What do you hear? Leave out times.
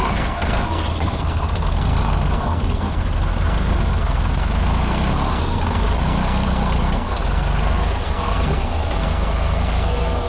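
Heavy diesel engine of a CNH sugarcane harvester running steadily under load while cutting cane: a deep, constant drone.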